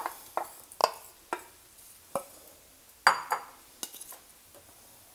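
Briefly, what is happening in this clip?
Chopped onion being added to a clay handi, with a series of sharp taps and knocks against the pot.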